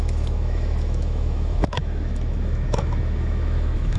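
A machine running with a steady low rumble, with a couple of sharp clicks about two and three seconds in.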